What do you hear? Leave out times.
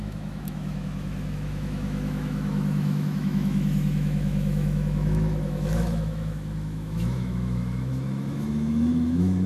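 Lamborghini Huracán V10 running steadily at low revs while it rolls slowly along.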